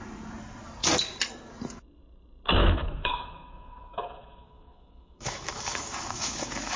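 Flymars hunting slingshot rifle fired: a sharp snap of the rubber bands releasing about half a second in, with a few small clicks after it, and a second loud crack with a thud about two seconds later. Near the end, footsteps rustling through dry grass.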